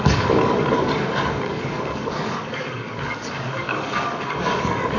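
Steady mechanical clatter with irregular clicks and rattles.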